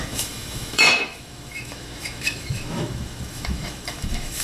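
Metal measuring spoons clinking against a measuring cup: two sharp clinks with a short ring, about a second apart, then a few faint light clinks and rattles.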